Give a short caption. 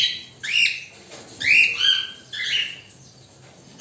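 Cockatiels calling: about a dozen short, sharp chirping calls, coming in clusters with short pauses between them.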